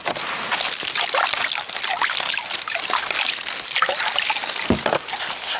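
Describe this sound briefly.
A slotted metal ice skimmer scooping and stirring slush and water in an ice-fishing hole: wet sloshing with dense crackling.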